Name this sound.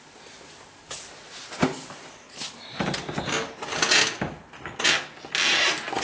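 wardrobe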